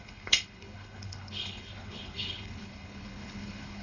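Handling of a plastic cream tube over a steady low hum: one sharp click about half a second in, then faint rustling a second or so later.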